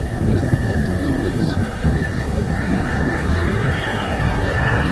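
Mitsubishi F-2's F110 turbofan on landing approach, heard as a fluctuating low rumble under a steady high whine.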